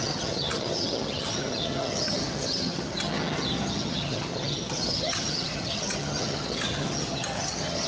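Small birds chirping over and over, over a low murmur of distant voices, with a few sharp clicks.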